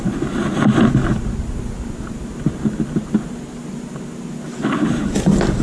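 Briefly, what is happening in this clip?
Fabric caps being handled close to the microphone: rustling with light clicks and knocks, in two spells with a quieter pause in between.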